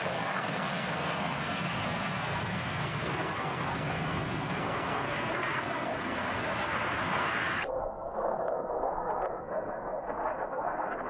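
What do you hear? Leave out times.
Fighter jet engine noise from an F-22 Raptor's twin turbofans in display flight, a loud, steady rushing.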